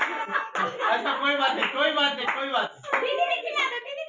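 Hand clapping mixed with several children's voices talking over one another.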